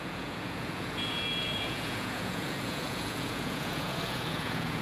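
Steady outdoor street noise with vehicle engine rumble over a flooded road. A short high-pitched tone sounds about a second in.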